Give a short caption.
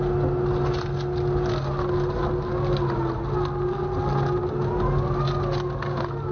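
Mobile twin-shaft shredder running with a steady low drone as its slow-turning rotors chew tree roots and stumps.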